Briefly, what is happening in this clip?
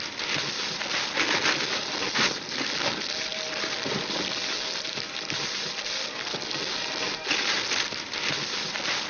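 Christmas wrapping paper and tissue paper being ripped and crumpled by several pairs of hands at once: a continuous crackling rustle broken by sharp tearing rips.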